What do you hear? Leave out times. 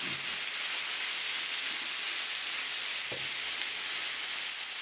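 Fried rice sizzling on the hot plate of a Severin KG 2397 electric teppanyaki flat grill.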